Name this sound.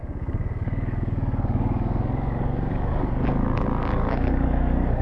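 motorcycle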